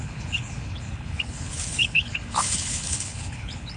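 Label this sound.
chick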